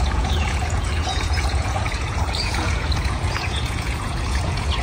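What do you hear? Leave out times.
Steady trickling, splashing water, with a low rumble underneath and small scattered high ticks.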